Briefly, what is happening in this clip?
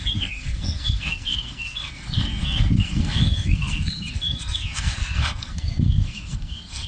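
Soft rubbing of a polishing cloth over a chrome bumper, with low bumps of handling noise, while small birds chirp steadily in the background.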